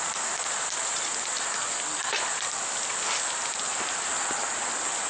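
Firewood crackling in an open fire pit, with scattered sharp pops, the loudest about half a second in and around two seconds in. A steady high chirring of night insects runs underneath.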